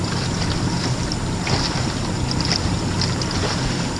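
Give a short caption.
Small motorboat under way: its engine hums steadily while water splashes irregularly against the hull, with wind on the microphone.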